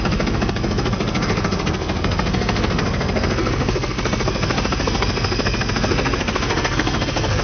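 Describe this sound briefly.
Helicopter in flight heard from inside an open-sided cabin: a steady loud rotor and engine drone mixed with rushing wind.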